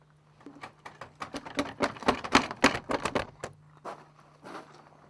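A rapid flurry of clattering knocks, as of wooden cage bars being shaken and rattled. It builds to a dense, loud burst in the middle and thins to scattered knocks near the end, over a faint steady low hum.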